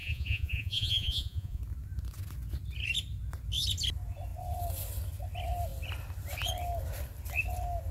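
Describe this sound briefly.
Birds chirping and calling.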